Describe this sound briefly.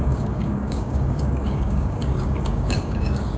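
A person chewing and eating rice by hand from a plate, with scattered small clicks and mouth noises, over a steady low hum.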